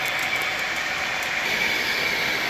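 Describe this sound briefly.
HO scale model coal hoppers rolling along the track.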